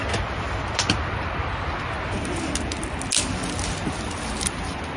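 Scissors snipping, with a sharp click about a second in and a louder one a little past three seconds, over faint background.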